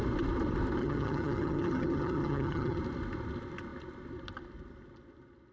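Underwater ambience picked up by the camera: a low, steady rumble with scattered faint clicks, fading out over the last few seconds.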